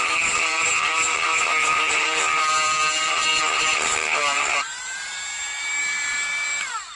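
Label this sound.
rotary tool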